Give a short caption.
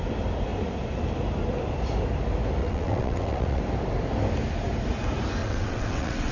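Steady city street traffic noise, with wind buffeting the microphone and a few faint clicks.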